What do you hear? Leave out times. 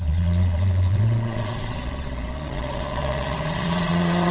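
Jaguar F-Type SVR's supercharged 5.0-litre V8 running with a loud, low rumble.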